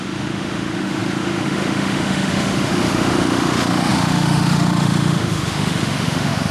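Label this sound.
vehicle engine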